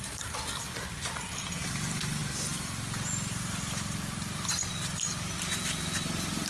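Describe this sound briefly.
Close-up eating sounds: chewing and crunching of crisp fried cakes, with scattered sharp crunches, over a steady low hum.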